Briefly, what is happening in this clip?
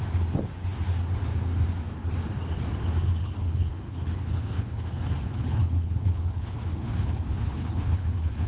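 Double-stack container train rolling past at close range: a loud, steady low rumble of steel wheels on rail with frequent irregular clanks from the articulated well cars.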